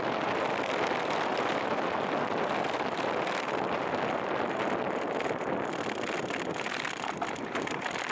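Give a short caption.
Steady rushing noise of a bicycle ride along a city street.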